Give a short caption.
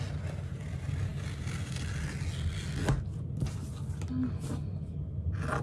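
Scissors cutting waterproof canvas: repeated snips with the blades scraping along the fabric, over a steady low hum.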